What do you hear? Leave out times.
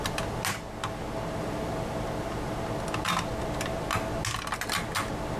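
Hard plastic clicking and tapping as the protective cover is unclipped from a motherboard's LGA1155 CPU socket and set down: about ten sharp, irregular clicks.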